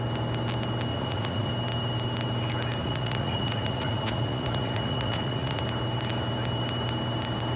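Cessna 172E's Continental O-300-D six-cylinder engine and propeller droning steadily in cruise, with a thin steady high whine over the drone.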